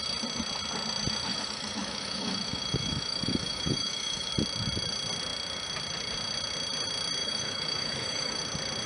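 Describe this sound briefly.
A level-crossing warning ringer sounds steadily throughout, with several high tones held unchanged. Beneath it the SNCF 140 C 314 steam locomotive approaches.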